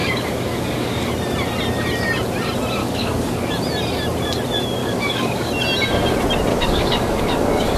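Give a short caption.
Many birds calling with short chirps and a few louder sweeping calls, over a steady low hum.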